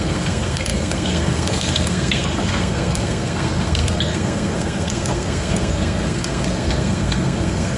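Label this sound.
deep frying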